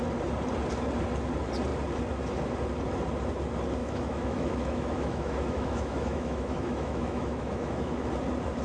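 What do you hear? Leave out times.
Airbus A319 cabin noise heard from a window seat during the climb after takeoff: a steady, even rumble of the jet engines and rushing air, with a faint steady hum underneath.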